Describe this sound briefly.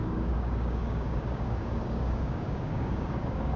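Road traffic passing close by: cars and a line of lorries, with engine and tyre noise.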